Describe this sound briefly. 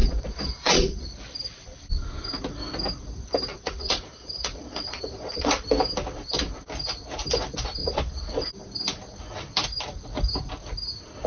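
Small metal screws and hand tools clicking, clinking and knocking as they are handled and set down, in scattered sharp taps with several louder knocks. Crickets trill steadily in the background.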